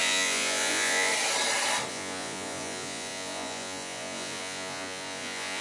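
Fresh water rushing through the opened fill valve of a low-pressure steam boiler, a steady hiss as the boiler is topped up after a blow-down. The hiss eases a little about two seconds in.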